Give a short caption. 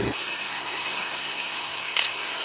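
Metal tongs clicking against a nonstick skillet as spaghetti and pancetta are tossed, over a steady faint hiss.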